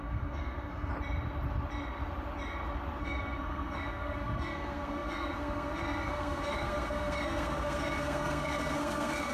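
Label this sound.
diesel locomotive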